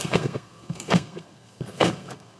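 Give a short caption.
Children bouncing on a trampoline.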